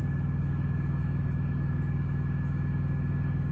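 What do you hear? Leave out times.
Semi truck's diesel engine idling steadily, heard from inside the cab as a low, even hum.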